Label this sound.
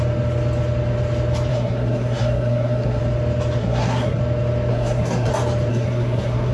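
hitch ball mount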